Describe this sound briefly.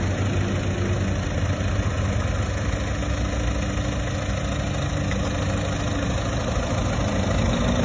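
Mazda 6 2.2 Skyactiv-D four-cylinder turbodiesel idling steadily.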